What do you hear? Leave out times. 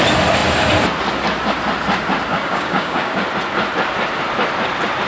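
Passing steam-hauled passenger train.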